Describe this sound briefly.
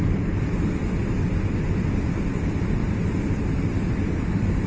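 Jet airliner cabin noise on the approach: a steady, even, low rush of engine and airflow sound that does not change.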